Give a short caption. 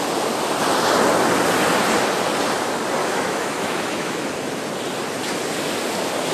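Gulf of Mexico surf breaking and washing up the shore in a continuous hiss.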